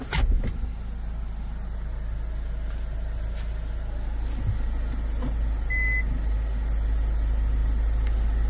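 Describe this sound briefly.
Sharp clicks.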